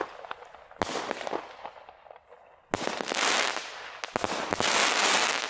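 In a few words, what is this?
firework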